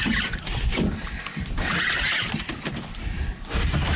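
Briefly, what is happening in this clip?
Water slapping and lapping against the hull of a small boat in uneven knocks and splashes, over a steady low rumble.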